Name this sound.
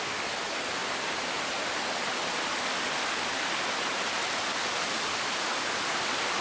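stream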